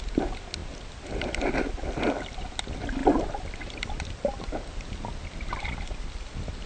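Underwater sound from a camera held below the surface: a steady low rumble of moving water, with irregular muffled sloshes and small clicks.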